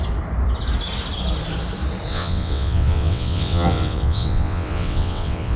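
Insects trilling in short runs of a high, fast-pulsing buzz, over a low rumble.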